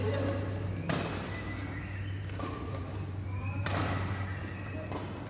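Badminton rackets hitting a shuttlecock: three sharp smacks, each ringing briefly in the hall, over faint background voices and a steady low hum.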